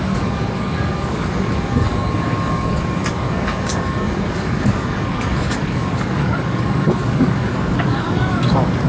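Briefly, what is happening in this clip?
Steady low rumble and hiss of airliner boarding noise in the jet bridge and aircraft doorway.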